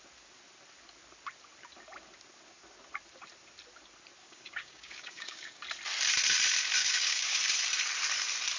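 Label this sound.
frying oil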